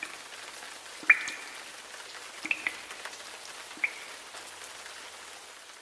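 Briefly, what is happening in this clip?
Light rain-like patter of falling water, a steady hiss with scattered drops plinking.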